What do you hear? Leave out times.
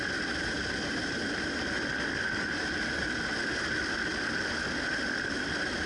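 Onboard noise of a motorcycle riding at steady speed: wind and engine noise with a steady high-pitched whine throughout.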